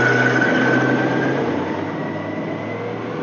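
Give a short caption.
Twin Honda 90 four-stroke outboard motors running under throttle as the boat runs at speed, a steady engine drone over the rush of water and wind.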